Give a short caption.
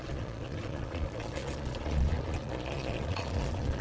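Brown sauce simmering in a pan of sliced rice cakes, cabbage and minced pork, bubbling and crackling steadily.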